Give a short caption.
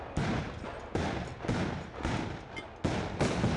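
Black-powder arquebuses firing in a ragged running volley, about eight shots in quick succession, each with a long rolling echo.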